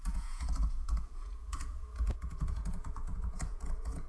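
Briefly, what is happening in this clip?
Typing on a computer keyboard: irregular runs of key clicks over a low background hum.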